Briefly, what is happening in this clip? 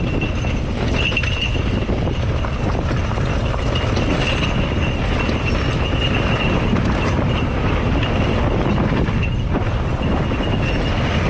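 Mountain bike rolling over a rough gravel dirt track: wind rushing on the camera microphone, tyres crunching on loose stones, and frame and parts rattling over the bumps. A thin high whine comes and goes throughout.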